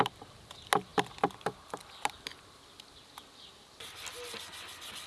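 Wet squelching and clicking of fingers working a thick spice marinade paste in a glass bowl, a quick run of sharp smacks over the first couple of seconds that then thins out.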